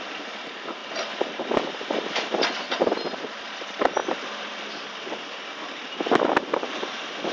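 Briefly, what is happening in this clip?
Diesel engines of a crawler bulldozer and a tracked excavator running steadily.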